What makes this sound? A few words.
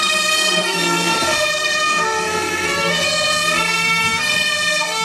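siren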